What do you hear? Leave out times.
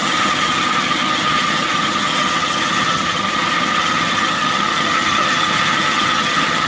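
Band sawmill running steadily while a curved log is fed through the blade and sawn into a slab: an even mechanical din with a steady high hum.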